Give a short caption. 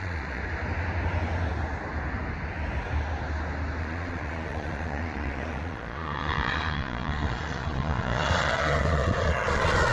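American Eagle Embraer 145 regional jet on final approach.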